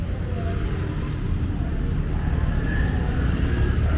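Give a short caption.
Road traffic: a steady low rumble of passing vehicles, with people's voices in the background.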